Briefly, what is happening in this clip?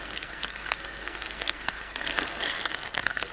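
Steady rain falling, a dense crackle of many small drops.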